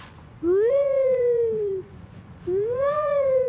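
A person's voice giving two long, drawn-out calls, each sliding up in pitch and then down again: a yodel-style mountain call.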